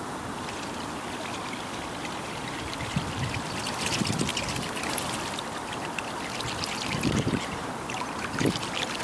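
Homemade buzzbait being retrieved across a pond's surface, its spinning blade churning and gurgling at the water, over a steady low hiss. Several louder splashes come from about a third of the way in.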